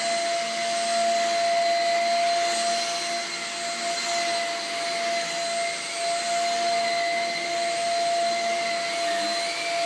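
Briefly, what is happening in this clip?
Shark Rocket corded stick vacuum running on carpet: a steady motor whine over rushing airflow as it is pushed back and forth.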